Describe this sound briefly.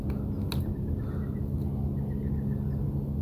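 A steady low mechanical hum made of several level tones.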